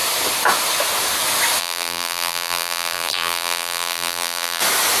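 Mutton pieces and onions sizzling steadily in oil and their own juices in a stainless steel pan, with two short sharp clicks, a small one near the start and a louder one a little past halfway.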